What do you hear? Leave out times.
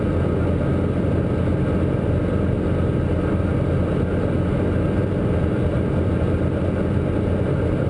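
Guimbal Cabri G2 helicopter's four-cylinder Lycoming piston engine and rotors running in a steady drone, with no change in pitch or level.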